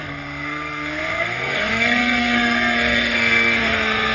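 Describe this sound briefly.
Snowmobile engine speeding up and easing off several times as the machine rides along a trail, over a steady rushing hiss.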